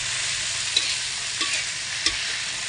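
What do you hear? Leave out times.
Spice paste frying in a wok.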